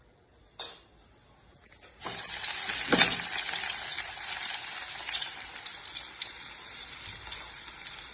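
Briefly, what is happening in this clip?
Lumps of amaranth-leaf and moong dal vada batter go into hot oil in a kadai.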